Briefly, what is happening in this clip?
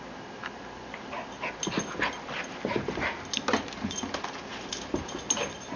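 Six-month-old puppy playing with a ball toy.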